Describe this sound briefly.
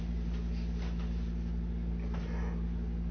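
Window-type air conditioner running with a steady low hum, with a few faint taps and rustles on top.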